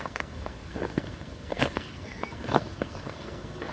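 Footsteps on dry grass and stony ground: a handful of irregular crunching steps, the loudest two near the middle and about three quarters of the way in.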